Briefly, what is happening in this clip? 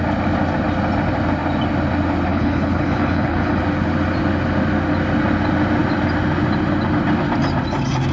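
Heavy diesel construction machine running steadily under work.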